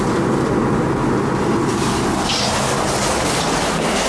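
Machine-room-less traction elevator car travelling, a steady ride hum whose pitch falls about halfway through as the car slows for its landing, with a short click near the middle.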